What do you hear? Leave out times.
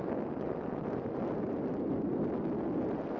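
Steady rush of airflow over the onboard camera of a 3-metre Ka8b model glider in flight, with no motor tone heard.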